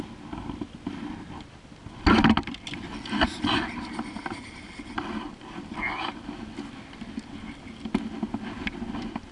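Handling noise of a spinning rod and reel in a plastic sit-on-top kayak as a hooked trout is reeled in: scattered light clicks and knocks, with one loud thump about two seconds in.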